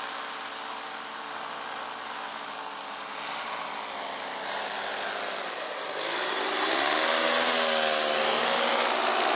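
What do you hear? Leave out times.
Parasport Fun-Alu 125 paramotor's engine and propeller droning in flight.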